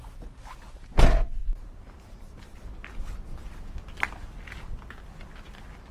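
A van's driver door slammed shut, one heavy thud about half a second in, followed by footsteps on tarmac with light scuffs and clicks.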